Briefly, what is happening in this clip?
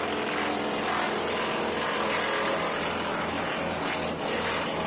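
Först ST6P HD wood chipper running under load, its Vanguard 37 hp V-twin petrol engine and flywheel steadily chipping timber drawn in on the slowest feed-roller speed, with chips blowing out of the discharge chute. A few cracks of wood being cut stand out.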